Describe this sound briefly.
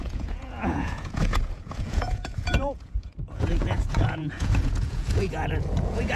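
Gloved hands rummaging through household rubbish in a bin: paper, plastic and cardboard rustling, with knocks as items are shifted. A heavy low rumble runs underneath.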